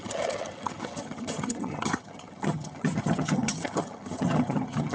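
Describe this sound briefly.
Gunshots during a timed competition stage run.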